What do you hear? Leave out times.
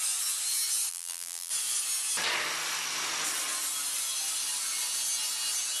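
Sharp metal clanks and knocks of steel parts being handled over a steady hum.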